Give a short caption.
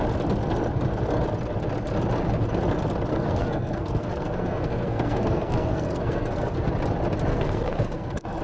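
Steady, loud rumble inside an ultralight plane's cockpit as it rolls across a grass airfield.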